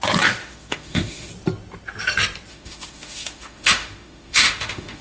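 Clear plastic sugar canister's latched lid being unsnapped and lifted off: a handful of short plastic clicks and rubbing scrapes, the loudest just after the start.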